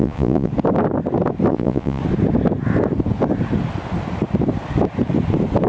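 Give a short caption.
Wind buffeting the microphone in uneven gusts.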